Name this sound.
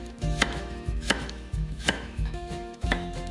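knife chopping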